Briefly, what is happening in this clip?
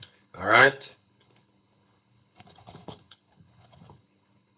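Fresh ginger rubbed on a flat metal hand grater.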